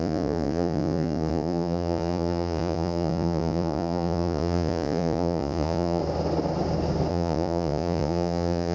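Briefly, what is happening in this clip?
Navy H-60 Seahawk helicopter hovering low overhead, its rotor and engines running steadily.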